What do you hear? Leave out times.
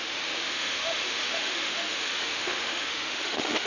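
Steady hiss of falling rain.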